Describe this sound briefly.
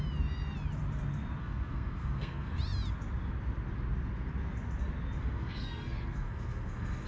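Kitten mewing over and over in short, high-pitched calls that rise and fall, about a dozen in all, begging its mother cat to let it nurse.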